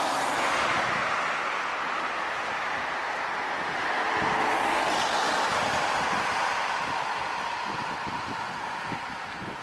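Road traffic: two cars pass, the first right at the start and the second about four and a half seconds in, each a swell of tyre and engine noise that fades away.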